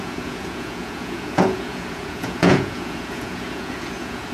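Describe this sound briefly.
Male pileated woodpecker pecking at a window: sharp knocks, heard from inside through the glass.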